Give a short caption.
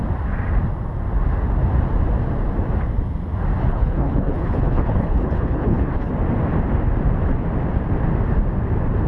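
Wind rushing over the microphone of a paraglider pilot's camera in flight: a steady, loud, deep rumbling hiss.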